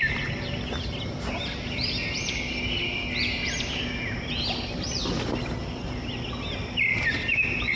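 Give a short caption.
Birds chirping and singing.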